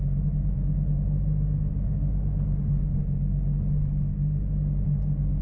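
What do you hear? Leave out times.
Car engine and road noise heard from inside the cabin while driving, a steady engine drone.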